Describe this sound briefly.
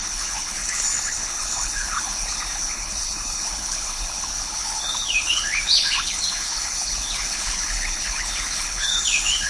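Forest ambience: a steady high-pitched insect drone.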